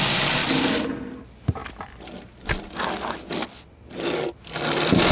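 Small toy car being pushed along a tabletop, its wheels whirring and rattling in several short runs, with a few small clicks.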